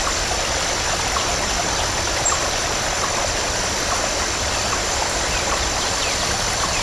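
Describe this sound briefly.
Water rushing steadily over a low, wide waterfall and splashing into the pool below.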